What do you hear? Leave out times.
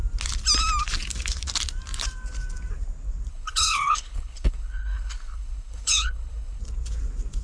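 Kittens mewing: a run of short, high-pitched mews, about eight of them, each one bending in pitch.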